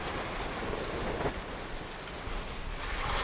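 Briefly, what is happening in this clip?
Strong wind buffeting the microphone.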